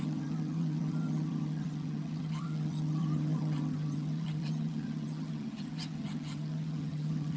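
A steady low hum, with faint, scattered brief high rustles and soft peeps from blue tit chicks shifting in the nest box.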